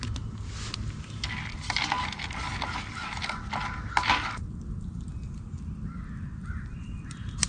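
Metal spoon stirring pasta in a metal camp mug over a campfire, scraping and clinking for a few seconds and stopping about four seconds in. A few sharp clicks come near the start and one near the end.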